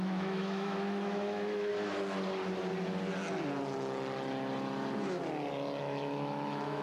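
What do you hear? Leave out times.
Rallycross saloon cars racing, engines revving hard. The engine note climbs in pitch and drops back sharply several times, as at gear changes, while the cars pass.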